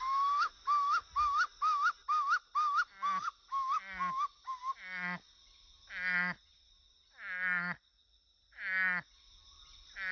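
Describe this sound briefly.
A man blows a leaf call held in his cupped hand.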